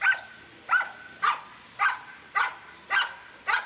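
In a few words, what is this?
dog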